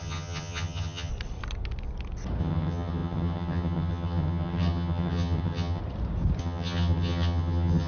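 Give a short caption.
Aerosol spray paint can hissing against a wall in many short spurts.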